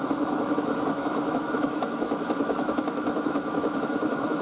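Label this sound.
milling machine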